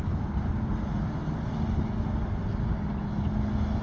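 Tractor-trailer's diesel engine running as the truck drives slowly across the lot, heard from a distance as a steady low rumble, with an even hum coming in about one and a half seconds in.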